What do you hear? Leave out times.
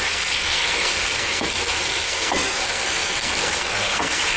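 Ground spice paste sizzling steadily as it fries in oil in a small pan. A few sharp taps of the spatula against the pan stand out.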